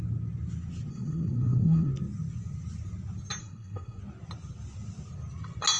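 Small steel rebar-bending tool handled on a ceramic tile floor: a few light metal clicks, then one sharp clink near the end as it is set down, over a steady low rumble.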